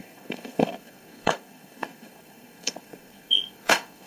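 Plastic DVD case and its wrapping being worked open by hand: a handful of scattered sharp clicks, the loudest a snap near the end.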